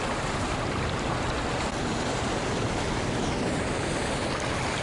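Steady rush of turbulent water churning out below a dam's spillway gates, with wind buffeting the microphone.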